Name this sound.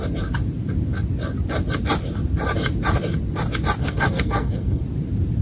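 scraping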